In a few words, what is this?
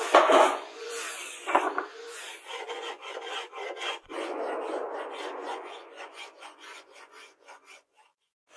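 metal filing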